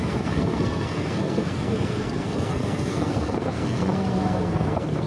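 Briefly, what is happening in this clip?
Motorcycle engine running steadily while riding at road speed, with road and wind noise.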